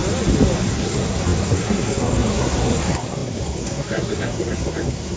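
Steady aircraft noise from a parked airliner, with several people's voices talking underneath and a thin high whine. The upper rushing part of the noise drops away about halfway through.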